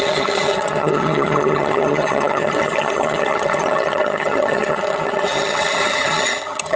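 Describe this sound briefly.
Scuba diver breathing through a regulator underwater.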